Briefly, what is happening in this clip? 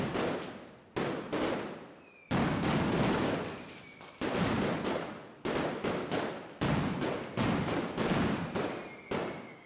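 Mascletà.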